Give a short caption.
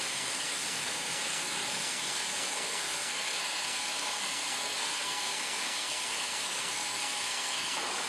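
FİMAKSAN hydraulic vertical band saw and automatic log carriage running while sawing timber: a loud, steady, even noise with a faint whine.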